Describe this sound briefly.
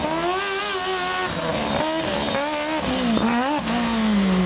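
Formula SAE race car engine revving up and dropping back again and again.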